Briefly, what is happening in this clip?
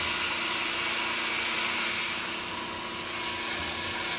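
Paasche H airbrush spraying red ink at about 25 PSI, a steady hiss of air, over the steady hum of a small airbrush compressor.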